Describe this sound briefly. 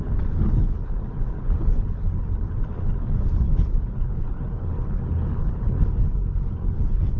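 Porsche 718 Boxster S's turbocharged flat-four and road noise heard while driving.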